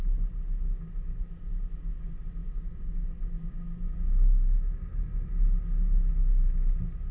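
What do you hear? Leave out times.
Low, steady rumble of a car driving slowly on a gravel road, heard from inside the cabin.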